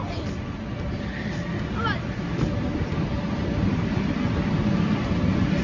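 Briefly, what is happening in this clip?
Busy arcade din: a steady wash of crowd chatter and game machines.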